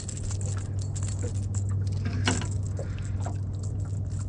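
Small metallic jingling and clicks, like a crankbait's treble hooks rattling while a small bass is handled and unhooked, over a steady low hum of the boat's motor.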